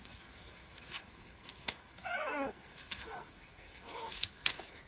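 A kitten gives one meow that falls sharply in pitch about two and a half seconds in, then two fainter short calls, over scattered rustling and clicks of grass as it tussles with a rat.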